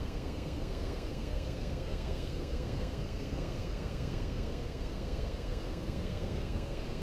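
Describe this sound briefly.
The Breitach river rushing through a narrow rock gorge: a steady, deep roar of fast water, loud and unbroken.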